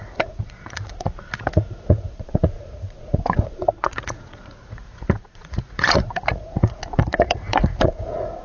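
Water splashing and sloshing, with many sharp, irregular knocks and clicks; the loudest comes about six seconds in.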